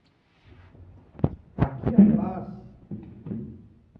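Wooden MDF boards being handled, with two sharp knocks a little over a second in, followed by a brief sound with a wavering pitch and a few lighter knocks near the end.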